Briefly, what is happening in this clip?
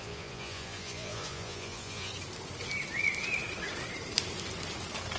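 Outdoor woodland ambience.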